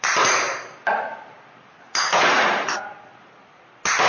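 Sharp knocks of a toy plastic cricket bat striking a ball, with the ball knocking off hard surfaces. There are four knocks, each fading out briefly in a bare, hard-walled room.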